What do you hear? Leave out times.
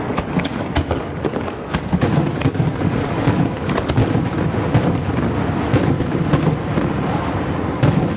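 Aerial firework shells bursting in a dense, continuous barrage of sharp bangs over a loud rumble.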